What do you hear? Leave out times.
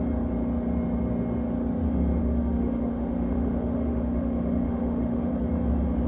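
Passenger train running along the track, heard from on board: a steady rumble under a constant low hum.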